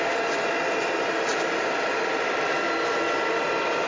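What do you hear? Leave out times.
Tractor engine and mower driveline running steadily under load as it cuts through brush, heard from inside the cab, with a steady gear whine and occasional sharp clicks.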